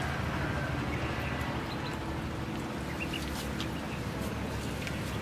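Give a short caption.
Ducklings peeping in short, scattered high chirps while they swim, over a steady low hum.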